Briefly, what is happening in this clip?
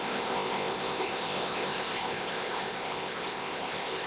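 Hose-fed gas torch flame burning with a steady rushing noise while heating a copper pipe fitting for soldering.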